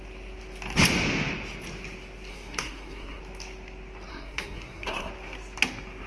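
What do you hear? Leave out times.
Clicks and knocks of a plastic sewing template and its metal clamps being handled as a leather panel is loaded.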